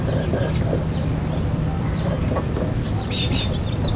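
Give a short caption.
Birds chirping faintly and intermittently outdoors.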